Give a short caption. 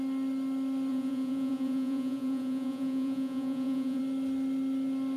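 Brother Speedio S700X1 CNC mill's spindle turning at 16,000 rpm, a steady hum with a stack of overtones over the hiss of coolant spray, as a 3/16 in two-flute carbide corner-rounding end mill cuts.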